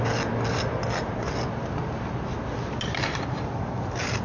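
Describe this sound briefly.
Knife spreading mayonnaise over toasted potato bun halves: faint, soft scraping strokes.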